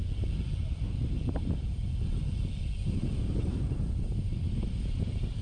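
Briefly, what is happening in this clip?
Wind buffeting the camera's microphone as a road bike descends at speed, a loud, steady, deep rumble that runs without a break.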